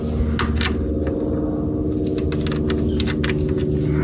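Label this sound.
wrench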